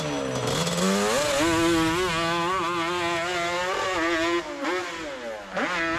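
Off-road motorcycle-type engine revving hard. Its pitch climbs about half a second in, then wavers up and down rapidly as the throttle is worked. It dips sharply near the end before rising again.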